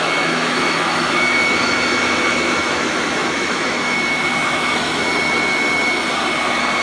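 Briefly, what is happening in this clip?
Royal 18-inch commercial upright vacuum switched on.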